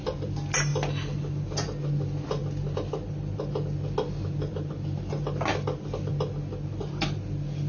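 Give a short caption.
Spoon and wooden spatula scraping and tapping on a steel pan and plate while breaking up cooked semolina dough: irregular light clicks and knocks.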